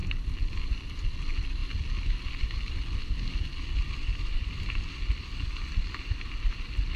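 Steady wind rush and low rumble on the microphone of a camera riding on a moving mountain bike, with the tyres rolling over a gravel road and a few faint clicks.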